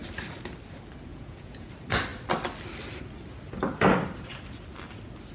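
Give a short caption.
Hand-held plier-type hole punch clicking as it works through a small stack of paper sheets: a few sharp clicks.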